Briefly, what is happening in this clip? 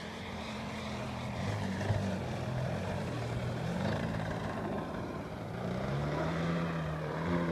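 DLE-120 twin-cylinder two-stroke gas engine of a 100cc-class Aeroworks Edge 540 radio-controlled aerobatic plane in flight, its propeller note rising and falling as it manoeuvres.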